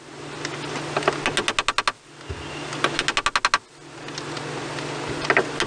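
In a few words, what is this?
hand tool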